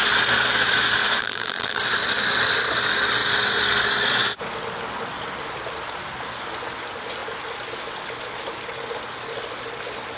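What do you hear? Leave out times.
Water splashing and spilling through a copper-pipe fountain sculpture with water wheels, loud and steady.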